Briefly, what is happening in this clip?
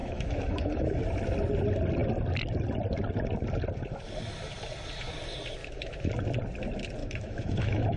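Steady low rushing of sea water.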